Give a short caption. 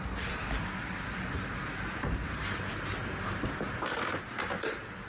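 A GMC Yukon's door being unlatched and opened by hand: sharp clicks of the exterior handle and latch, and rustling scrapes as the door swings.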